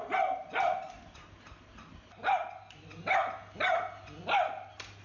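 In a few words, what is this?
dog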